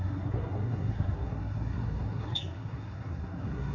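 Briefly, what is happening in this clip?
Steady low rumble of a motor vehicle engine running nearby.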